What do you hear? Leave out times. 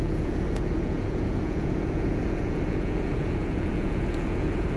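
Volvo B7TL double-decker bus under way, heard from inside: a low engine drone with a steady whine over it from the whiny ZF automatic gearbox and the 'hoover' noise.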